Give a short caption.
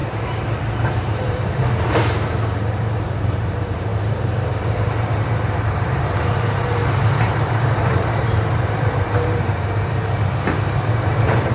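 Hitachi EX200 excavator's diesel engine running steadily at a distance, with a faint whine that comes and goes as it works. A few sharp knocks cut through.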